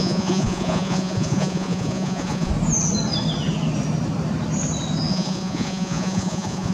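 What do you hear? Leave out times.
Steady low rumble of a motor vehicle.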